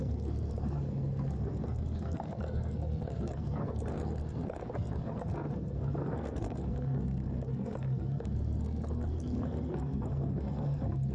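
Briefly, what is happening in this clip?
Motorcycle engine running while being ridden, a low engine hum that comes and goes under a rushing wind noise.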